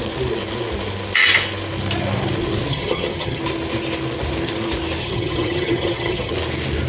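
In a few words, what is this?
frying meat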